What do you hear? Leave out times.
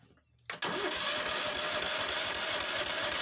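A Cub Cadet HDS 2145 garden tractor's engine being cranked on its electric starter from a jump-starter pack, in three tries.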